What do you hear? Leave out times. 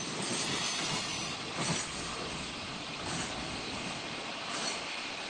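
Long container freight train, with flat wagons carrying shipping containers, passing at speed: a loud rolling roar of steel wheels on rail, with repeated clacks as wheelsets cross rail joints and a faint high wheel squeal.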